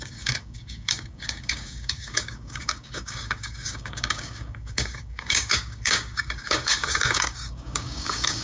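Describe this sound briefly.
Plastic HO-scale model diesel locomotive (Lima DB V 221) being handled and set onto sectional track: irregular sharp clicks and taps of plastic and metal parts, with faint rubbing between them.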